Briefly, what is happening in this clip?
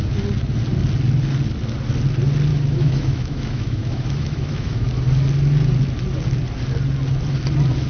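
City street ambience: a steady low rumble of traffic on the wet road, with indistinct voices of passersby, growing somewhat louder past the two-thirds mark.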